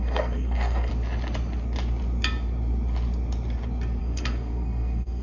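Whole spices, cinnamon pieces among them, dropped a few at a time into a little hot oil in a metal saucepan, making a scattering of light ticks and crackles, the sharpest about two seconds in. A steady low hum runs underneath.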